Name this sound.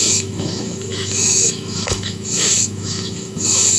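dog breathing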